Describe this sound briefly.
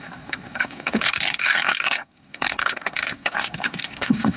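Rapid clicking, scraping and rattling of hand tile work: a rubber grout float and sponge worked over a hexagonal mosaic tile floor.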